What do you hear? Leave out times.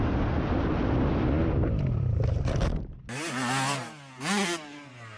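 Pit bike engine at full throttle with heavy wind rush over the helmet-mounted microphone.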